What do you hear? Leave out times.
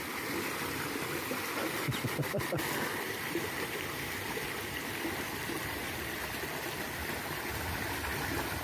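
Small stream flowing steadily, a continuous rush of water running over a shallow riffle.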